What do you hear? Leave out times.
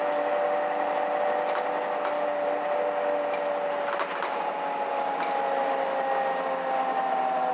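Cabin of a Mercedes-Benz O530 Citaro city bus on the move.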